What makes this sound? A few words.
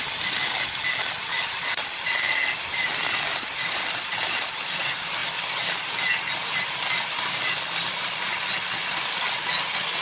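angle grinder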